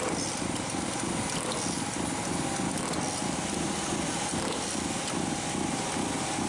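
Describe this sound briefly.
Small engine of a mini speedboat running steadily at a constant level, with a fast, even flutter.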